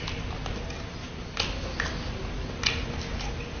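A few short, soft clicks and scrapes of a metal spoon against a plate while eating, over faint room tone.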